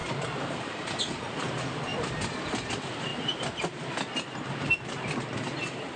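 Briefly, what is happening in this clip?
Miniature railway passenger carriages running along the track, heard from on board: a steady rumble from the wheels with frequent clicks over the rail joints and a few brief high wheel squeals.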